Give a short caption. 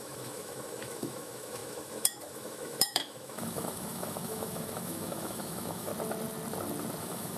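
Metal spoon stirring and mixing in ceramic bowls, with many sharp clinks and scrapes against the bowl.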